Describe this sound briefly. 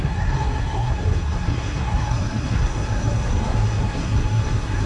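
Electric passenger train running into a covered station platform.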